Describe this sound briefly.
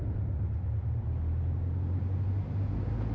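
Van's RV-7's piston engine and propeller droning steadily, heard inside the cockpit.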